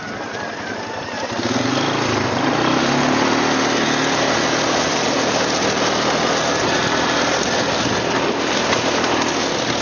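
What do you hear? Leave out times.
ATV engine running while riding along a trail, its pitch shifting with the throttle.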